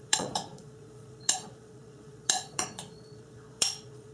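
A metal spoon clinks against a glass mixing bowl as sliced mushrooms in vinaigrette are stirred: about seven sharp clinks, irregularly spaced.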